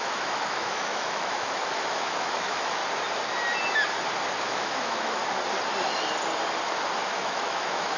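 Steady evening chorus of insects with an even, high cricket-like tone, and one brief faint chirp about four seconds in.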